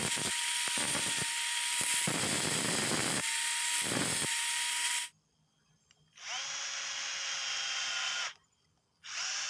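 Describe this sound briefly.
Angle grinder running with a steady whine, its disc biting into bamboo in repeated strokes.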